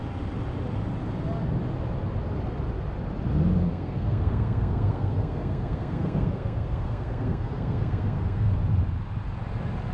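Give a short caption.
Town street traffic: motor vehicles running and passing, a steady rumble with no single stand-out event.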